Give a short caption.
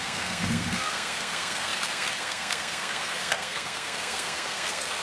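Steady rain falling, a dense even hiss with scattered drop ticks.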